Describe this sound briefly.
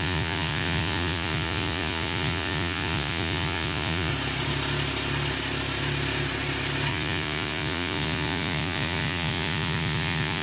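A 2011 Kawasaki Z1000SX's inline-four engine idles steadily through a Two Brothers aftermarket exhaust with the catalytic converter removed.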